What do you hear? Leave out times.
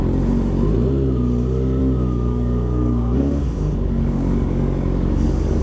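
Motorcycle engine running steadily under way.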